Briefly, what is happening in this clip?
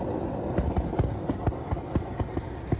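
Propane burner flame of an RV absorption fridge, a steady rush with frequent sharp pops and crackles. The flame is uneven, which the owner puts down to inconsistent fuel delivery and a tank that may need purging.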